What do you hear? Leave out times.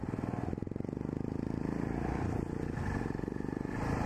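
Yamaha XT660Z Ténéré's single-cylinder four-stroke engine running steadily under way on a dirt road, with a continuous rumble and noise.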